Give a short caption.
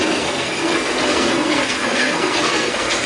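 Handheld power tool cutting through the sheet-metal taillight panel of a 1965 Ford Mustang, a harsh rasping noise.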